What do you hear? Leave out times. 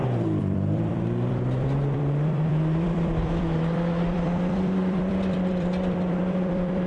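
Vehicle engine driving over sand dunes, revving up and down.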